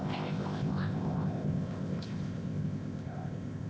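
A steady low engine drone, like a vehicle running nearby, with a few short high vocal calls in the first second.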